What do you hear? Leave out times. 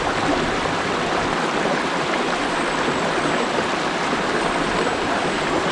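Steady rushing of flowing water, an even hiss with no pitch.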